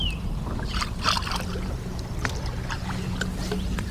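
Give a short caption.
Low, steady rumble of wind and small waves lapping against the side of a fishing boat, with scattered light clicks and a few short, high, falling chirps.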